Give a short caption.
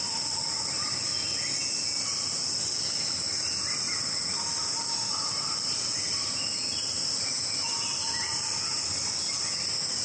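Dense, steady insect chorus of a South Indian forest in the morning: a continuous high shrill drone with no pauses, with faint short bird calls scattered through it.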